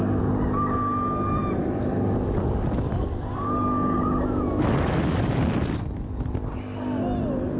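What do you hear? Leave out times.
Mondial Turbine thrill ride in motion: a steady low mechanical drone.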